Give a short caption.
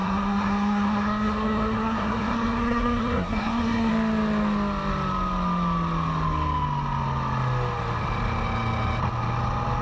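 Yamaha FJR1300's inline-four engine pulling at speed on a track, its pitch swelling and easing with the throttle over a steady rush of wind.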